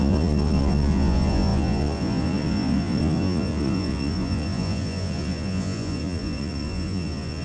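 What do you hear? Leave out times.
Steady low rumble of background noise.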